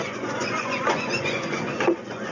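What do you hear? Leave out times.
Scattered knocks and clicks as a wooden drawer box and its metal ball-bearing slides are handled and fitted to a cabinet, a few sharp ones spread among quieter handling noise.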